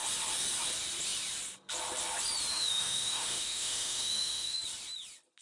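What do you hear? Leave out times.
Corded electric drill boring a hole into ceramic wall tile.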